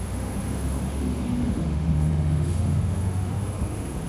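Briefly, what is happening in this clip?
Car engine running steady at low revs as cars roll slowly along a city street, with general traffic noise.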